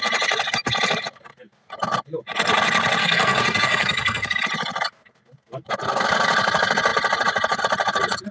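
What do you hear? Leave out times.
Jeweller's piercing saw cutting through a metal ring band, with fast back-and-forth rasping strokes in three long spells and short pauses between them.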